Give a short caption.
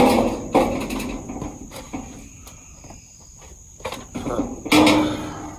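Corrugated metal roof panels clattering and flexing as they are handled.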